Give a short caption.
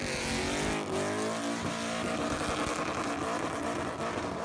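Toyota Land Cruiser farm truck doing a burnout: its engine is revved hard, the pitch rising and falling again and again, over the squeal and hiss of spinning tyres.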